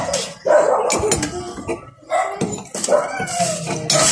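A dog barking several times in short separate barks, with sharp metal clinks of a wrench on the control valve about four seconds in.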